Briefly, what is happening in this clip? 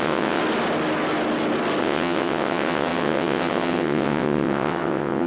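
Propeller aircraft engines droning loudly.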